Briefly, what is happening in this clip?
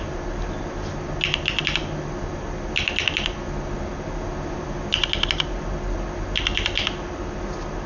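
Mechanical keyboard typing: Cherry MX Black Clear Top (New Nixie) linear switches with Krytox-lubed stems, in a Frog keyboard with an aluminum plate and no foam or dampening, under CRP Desko keycaps.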